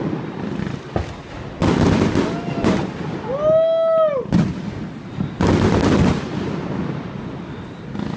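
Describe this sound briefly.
Aerial fireworks going off.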